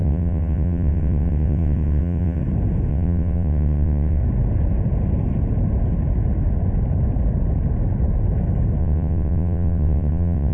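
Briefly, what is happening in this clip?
Car driving on a mountain road: a steady low rumble of engine, tyres and wind, holding even with no sudden events.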